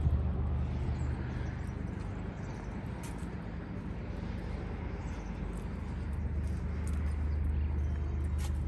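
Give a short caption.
Wind rumbling on the microphone, swelling and easing, with a few light footsteps on the brick walkway.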